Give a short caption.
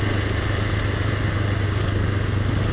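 Honda Rebel 500's parallel-twin engine running with a steady note as the motorcycle rolls slowly downhill.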